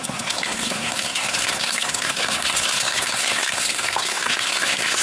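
Raw chicken wing frying in hot oil in a pan: a steady sizzling hiss dotted with many small crackles and pops, growing slightly louder.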